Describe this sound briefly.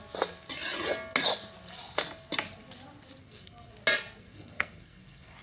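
Steel spoon scraping and knocking against an iron kadai while ground masala is stirred into frying brinjal, over a faint sizzle of oil.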